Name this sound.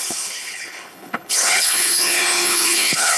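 electric planer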